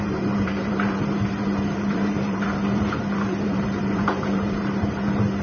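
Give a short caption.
Front-loading washing machine tumbling a wet, sudsy load, with the drum motor humming steadily over the wash noise and a few faint clicks.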